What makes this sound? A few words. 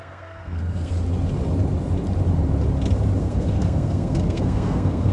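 car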